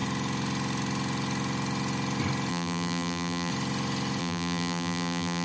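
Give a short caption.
Stanley Fatmax 6-litre, 8-bar silent air compressor running steadily under load, its motor giving an even hum as it pumps air into a skid-steer tyre through an inflator gun.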